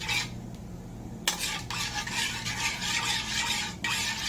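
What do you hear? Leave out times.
Metal spoon scraping against a metal pan while stirring grated cheese into a milky sauce.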